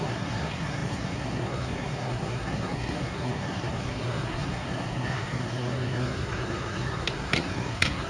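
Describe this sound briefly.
Water pouring and splashing from a spray pipe into a live lobster tank, a steady rushing over a low steady hum.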